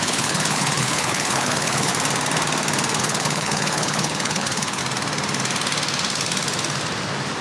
Dg., Bogotá, Colombia - Paisaje Sonoro, Zona Residencial
The soundscape was recorded near Calle 80 in the city of Bogota at 6:00 pm. A place where the traffic is constant.
At this time of day, it was raining very lightly, so the street when the cars pass, it sounds damp. And since it is a residential area, you can see dogs barking, and people in the distance talking.